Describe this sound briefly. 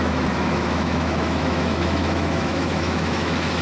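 Diesel engine of a Peterbilt 367 vacuum truck pulling away under power.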